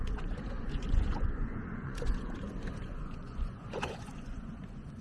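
Water lapping and swishing steadily, with a few faint soft ticks.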